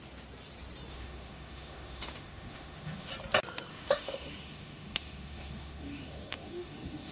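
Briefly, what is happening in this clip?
Outdoor rural ambience: insects droning steadily at a high pitch, with scattered sharp clicks and light knocks.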